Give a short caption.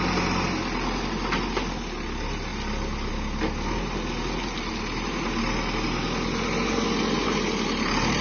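JCB 3DX backhoe loader's diesel engine running while the front loader bucket digs and lifts earth.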